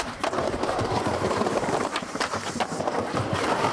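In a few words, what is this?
skateboard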